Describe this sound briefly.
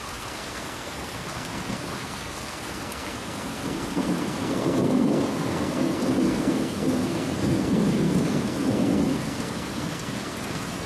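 Steady rain with two long rolls of thunder.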